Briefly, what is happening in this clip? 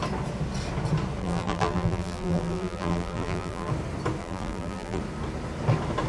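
Long-reach excavator's diesel engine running steadily, with a hydraulic whine that comes and goes as the boom and bucket move. Irregular clanks and knocks from the steel bucket digging and scraping in rocky mud.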